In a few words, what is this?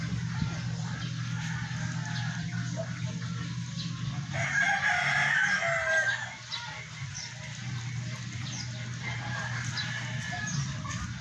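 rooster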